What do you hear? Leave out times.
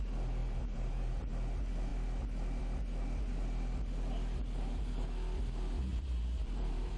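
A car audio system's subwoofers play deep bass at competition volume with one car door open, a round scored at 147.4 dB. The bass holds steady and loud, stepping between a few low notes.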